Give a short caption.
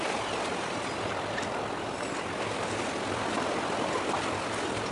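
Small waves lapping and trickling among concrete tetrapods at the water's edge: a steady wash dotted with small splashes.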